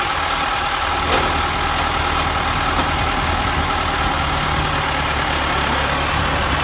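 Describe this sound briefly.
1972 International 574 tractor engine running as the loader tractor drives across concrete.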